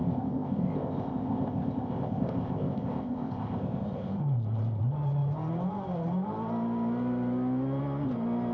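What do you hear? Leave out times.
Peugeot 207 rally car's engine at full stage pace, revving hard up and down with quick drops in pitch at the gear changes and corners.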